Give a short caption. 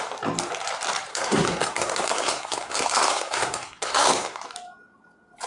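Clear plastic packaging bags crinkling in irregular stretches while the plastic toy parts inside are handled.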